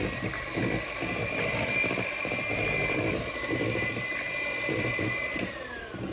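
Zelmer electric hand mixer running, its beaters whipping pancake batter in a bowl, with a steady motor whine. It is switched off about five and a half seconds in and its whine falls away as the motor winds down.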